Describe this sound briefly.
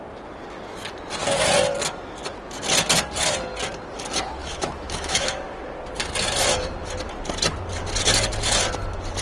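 Large-toothed straight handsaw cutting through a green log.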